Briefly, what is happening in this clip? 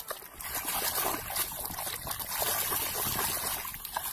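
Plastic toy train being swished and dunked by hand in shallow water: repeated splashing and sloshing.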